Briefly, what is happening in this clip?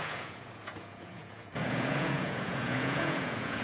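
Mitsubishi Pajero's 3.0-litre V6 engine revving under load as the SUV claws up out of a mud pit, its pitch rising and falling.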